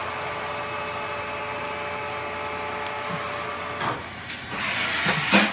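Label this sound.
CNC machining center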